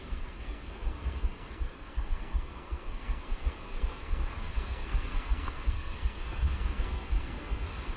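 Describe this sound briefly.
Wind buffeting the microphone in uneven gusts over the steady wash of surf breaking on the beach.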